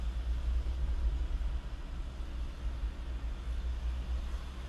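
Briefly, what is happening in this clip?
Truck engine running under way, heard inside the cab: a steady low rumble with road noise.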